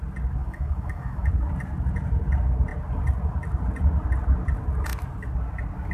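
Car indicator relay ticking steadily, about three ticks a second, over the low rumble of engine and road noise inside the cabin. One sharper click comes about five seconds in.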